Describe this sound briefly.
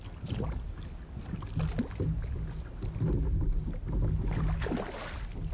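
Wind buffeting the microphone over water lapping and slapping against a plastic fishing kayak's hull, with scattered knocks and clicks.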